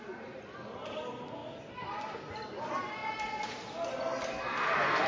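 Voices calling out during a fencing bout, over fencers' feet thudding on the piste; about four and a half seconds in, applause and cheering break out as a touch is scored.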